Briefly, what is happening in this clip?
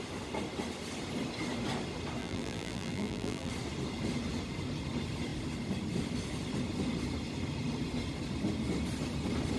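Container freight train wagons passing at speed: a steady rumble of steel wheels on rail with a rhythmic clatter at the rail joints. Several brief high-pitched wheel squeals come through.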